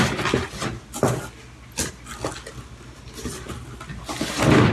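Hands handling things at a table and in a cardboard box: rustling at first, then a few small sharp knocks, and a short loud rushing sound near the end.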